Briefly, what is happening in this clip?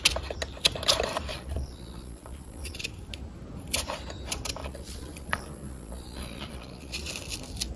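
Kitchen knife slicing peeled peaches on a wooden cutting board.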